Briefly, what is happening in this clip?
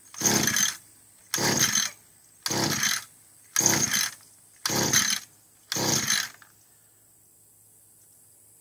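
Echo two-stroke string trimmer's recoil starter being pulled: one pull, a pause.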